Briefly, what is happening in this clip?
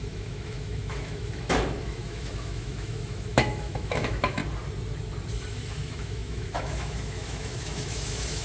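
A few clinks of dishes.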